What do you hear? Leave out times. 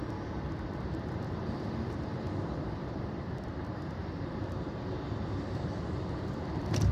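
Steady low rumble of tyre and engine noise inside the cabin of a moving car.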